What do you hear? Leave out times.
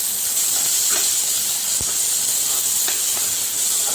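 Chopped onions, tomatoes and green chillies sizzling in oil in a non-stick frying pan, stirred with a spatula that clicks and scrapes against the pan now and then.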